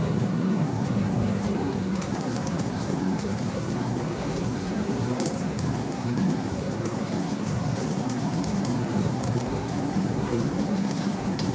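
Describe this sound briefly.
Eggnog-soaked French toast frying in butter in a nonstick pan: a steady sizzle with scattered small pops and crackles, over a steady low hum.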